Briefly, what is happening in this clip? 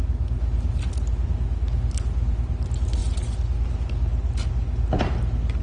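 A lemon being squeezed by hand over cooked lobster meat: scattered small wet squelches and clicks.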